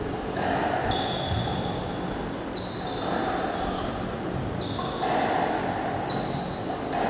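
Squash rally: players' court shoes squeaking on the court floor in repeated squeaks about a second long, with the ball being struck and hitting the walls.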